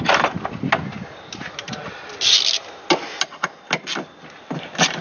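Scattered clicks and knocks with a short rustle from a gloved hand handling hoses and plastic connectors in a car's engine bay.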